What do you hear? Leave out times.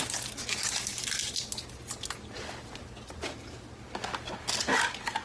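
Small paper candy wrapper crinkling and rustling in the hands, in irregular crackly bouts with quiet gaps between.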